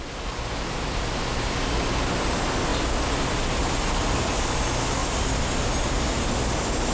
Soundscapes > Nature
Cicadas W breeze
Field recording of cicadas with the wind rustling branches
Recording, Natural, Summer, Nature, Day, Bug, Cicada